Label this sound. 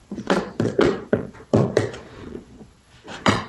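scissors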